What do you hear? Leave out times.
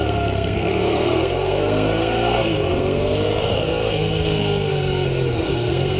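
Ducati Hypermotard 1100's air-cooled L-twin engine on track, its revs climbing and falling back over and over as the bike accelerates, shifts and slows for corners. Heard close up from a camera mounted low on the bike's belly.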